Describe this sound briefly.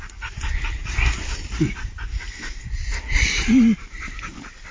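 A dog panting quickly and steadily.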